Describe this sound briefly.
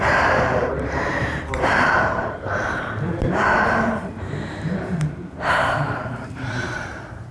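A woman breathing hard and panting.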